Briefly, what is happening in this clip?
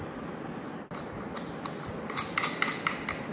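Handling noise from a homemade motor's plastic end plate and frame being fitted together.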